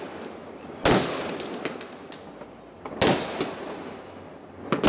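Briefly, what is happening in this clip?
Aerial fireworks bursting.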